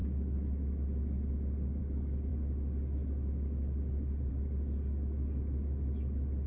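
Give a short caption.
Cummins ISL diesel engine of a 2005 New Flyer D40LF transit bus running, heard from inside the passenger cabin as a steady low drone that neither rises nor falls.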